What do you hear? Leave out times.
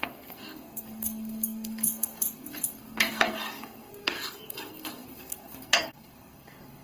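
Hand mixing flour, spices and water into a pakora batter in a glass dish: irregular knocks, scrapes and squelches against the glass.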